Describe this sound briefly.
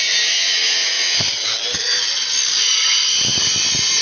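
Angle grinder with a thin cutting disc cutting through a steel go-kart chain sprocket: a steady, loud, high-pitched grinding.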